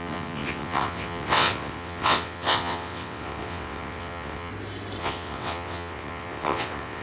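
Metal fork clinking and scraping against a ceramic plate, six or so sharp taps spread out over several seconds, over a steady low hum.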